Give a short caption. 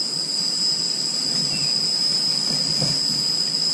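Steady, high-pitched chorus of insects, one unbroken drone.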